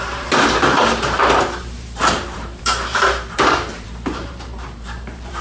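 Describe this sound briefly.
Scattered knocks and clatters as a stepladder is set up and climbed.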